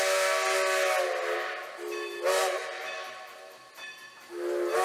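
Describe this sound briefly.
Steam locomotive whistle sounding the grade-crossing signal of long, long, short, long: two long blasts, a brief toot.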